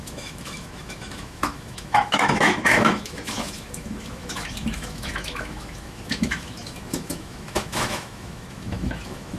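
Dishes being hand-washed in a stainless steel sink: water splashing and pots and dishes clinking, with a louder noisy stretch of splashing about two to three seconds in.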